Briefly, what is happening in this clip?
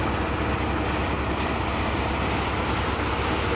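Tractor-powered paddy thresher running steadily as bundles of rice stalks are fed into its drum, a continuous even mechanical drone.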